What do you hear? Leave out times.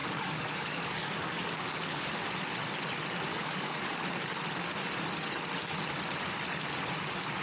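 Small fountain water jets splashing steadily into a stone basin, an even rushing hiss with a faint low hum beneath.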